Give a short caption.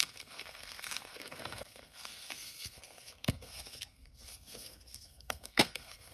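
Blocks of dyed gym chalk crushed and crumbled in the hands: dry crunching and crumbling, broken by sharp snaps as pieces break apart.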